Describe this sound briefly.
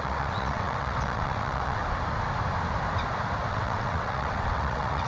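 Steady rushing of a river, even and unbroken.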